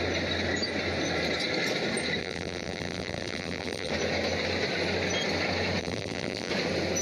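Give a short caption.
Crawler bulldozer working, its diesel running steadily while the steel tracks squeal and clank.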